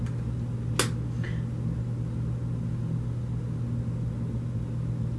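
A single sharp tap from a hand on a spread of tarot cards about a second in, over a steady low hum.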